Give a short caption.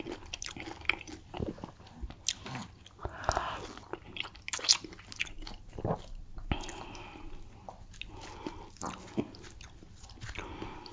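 Close-miked ASMR eating: wet chewing and mouth sounds with many irregular, sharp lip-smack clicks as soft swallow with egusi soup is eaten by hand.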